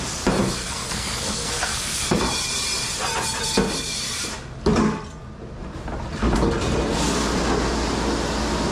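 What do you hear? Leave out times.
Commercial dish room at work: dishes and trays clattering and knocking over the running rumble and hiss of a dishwashing machine.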